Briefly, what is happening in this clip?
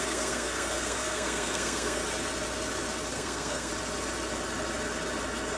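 Stick (arc) welder burning an electrode on steel frame tubing.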